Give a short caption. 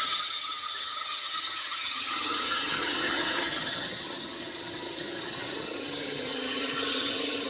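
Small petrol engine running a homemade band sawmill whose band wheels are motorcycle wheels, with a high-pitched squeal from the running blade and drive.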